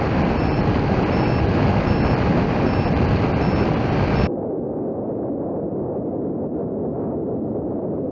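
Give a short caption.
Steady rush of wind and motor noise from a Heewing Ranger T1 RC plane in flight, picked up by its onboard camera.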